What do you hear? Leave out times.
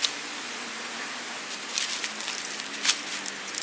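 Gloved hands digging through loose soil and dry leaf litter: scattered crunches and scrapes.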